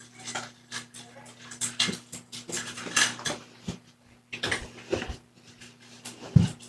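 A round fabric cat bed being lifted and folded: irregular soft rustles and small clicks, over a faint steady electrical hum.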